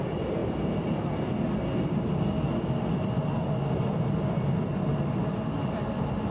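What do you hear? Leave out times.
Airbus A319 airliner's twin jet engines running loud and steady: a broad rush with a steady two-tone whine.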